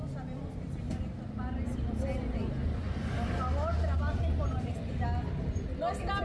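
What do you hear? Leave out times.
A heavy road vehicle passing on the street.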